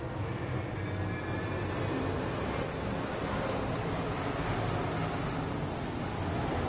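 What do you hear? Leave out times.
A field of IMCA Modified dirt-track race cars running at speed around the oval, their V8 engines blending into one steady racket.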